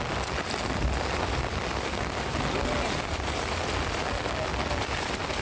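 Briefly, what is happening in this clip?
Heavy rain pouring steadily: a dense, even hiss with a low rumble underneath.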